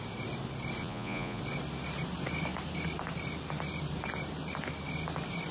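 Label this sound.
cricket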